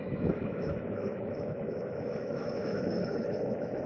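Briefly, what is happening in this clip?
A LEO Express electric multiple unit pulling out of the station.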